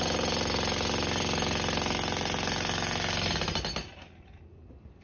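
Electric demolition jackhammer (VEVOR 2200 W) breaking a concrete slab with a chisel bit: rapid, steady hammering that stops about four seconds in.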